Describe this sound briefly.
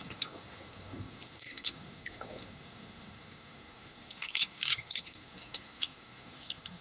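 Scattered light clicks and taps of clutch springs and spring bolts being handled and set into the clutch pressure plate.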